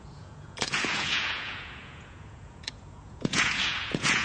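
Rifle shots on a firing range: one loud shot about a second in, a fainter distant shot, then two more loud shots close together near the end. Each shot trails off in a long echo.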